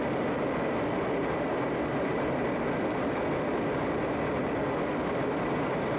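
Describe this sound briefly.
Steady cabin noise of an Airbus A320 in flight, heard at a window seat beside the wing: an even rush of airflow and jet-engine noise with a thin steady whine above it.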